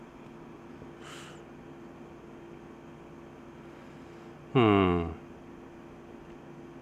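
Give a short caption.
Steady air-conditioner hum in a small room.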